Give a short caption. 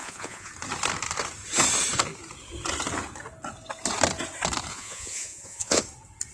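Action figure blister packs being flipped through and pushed aside by hand: irregular clacks and rustles of plastic and cardboard packaging knocking together, close to the microphone.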